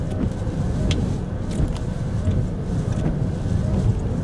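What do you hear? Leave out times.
Strong wind from a nearby tornado buffeting the microphone in a steady low rumble, with scattered sharp ticks.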